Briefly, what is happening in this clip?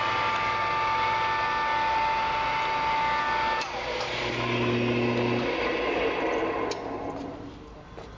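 Electric motor of a Challenge EH3A three-spindle paper drill running with a loud, steady whine.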